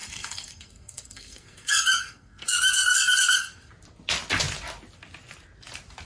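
Plush squeaky dog toy squeaked twice: a short high squeak, then just after a longer, fluttering one.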